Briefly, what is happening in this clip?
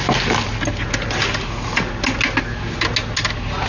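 Plastic-and-metal clicks from the controls of a vintage Zenith console stereo's record changer (speed selector and off/on/auto lever) being worked by hand.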